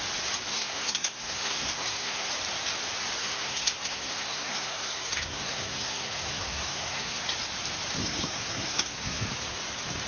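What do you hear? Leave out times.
Heavy downpour hissing steadily, with sharp ticks of raindrops striking a nearby surface.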